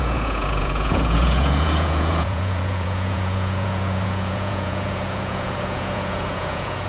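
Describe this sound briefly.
Komatsu D53P bulldozer's diesel engine running hard and steady.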